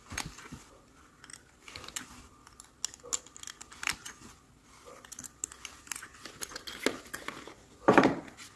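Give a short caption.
Rubber-gloved hands taking apart a chrome shower lever tap.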